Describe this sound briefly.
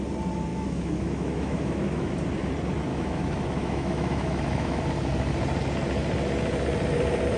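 Kubota 080 excavator's diesel engine running steadily under work, with its pitch held and a couple of brief dips in level.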